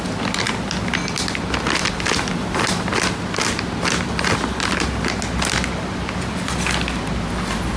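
Plastic bag crinkling in a run of quick, sharp crackles as powder is shaken out of it, for about six seconds before it stops, over a low steady hum.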